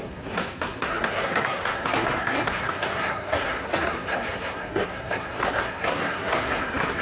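Commercial kitchen at the stove: a steady hiss with dense crackling and small clicks, with faint voices in the background.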